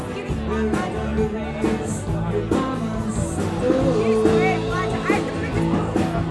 neoscenes: at the Buffalo Rose
CO, USA